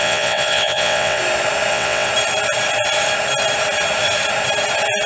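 CNC router spindle running with a steady high whine while its end mill profile-cuts around wooden pegs in a block of wood. The sound breaks off for an instant about two and a half seconds in and again near the end.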